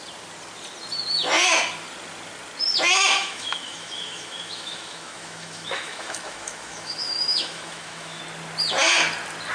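Harris's hawks calling at the nest: three loud, harsh calls, two close together about one and a half and three seconds in and one more near the end. Faint thin high chirps sound between them.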